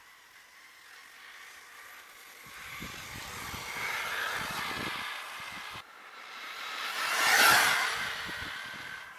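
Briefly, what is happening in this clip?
Thunder Tiger 1/8-scale RC buggy running fast over dirt and gravel, its motor whining and changing pitch.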